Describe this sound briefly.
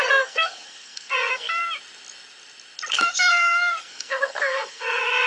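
Two cats meowing back and forth from a cat video playing on the screen.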